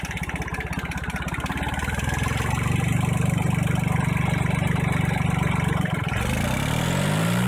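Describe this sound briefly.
Turbocharged Jinma 254 tractor's 1.5-litre Y385 three-cylinder diesel running.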